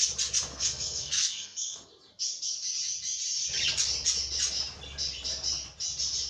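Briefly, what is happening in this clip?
Several budgerigars chattering: a dense, continuous run of quick warbles, chirps and squawks.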